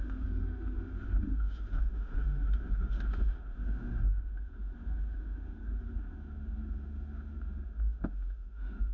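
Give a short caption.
Toyota Hilux 4WD driving slowly over a rough, muddy track, heard from inside the cab: a steady low engine and drivetrain rumble.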